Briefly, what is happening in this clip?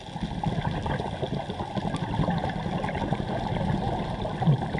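Underwater water noise picked up by a diver's camera in its housing: a steady gurgling rush with fine crackle throughout.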